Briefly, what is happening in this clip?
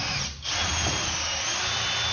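Parkside Performance PBSPA 12 A1 12 V brushless cordless drill driving a 5x60 hex-head screw into a wooden block through a socket bit.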